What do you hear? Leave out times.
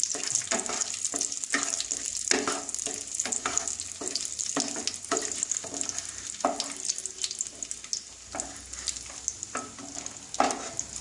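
Bay leaves and raisins frying in hot ghee, sizzling steadily, while a wooden spatula stirs and scrapes the pan in frequent clicks.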